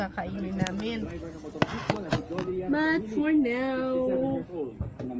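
A woman talking, with several sharp knocks or clicks in the first half.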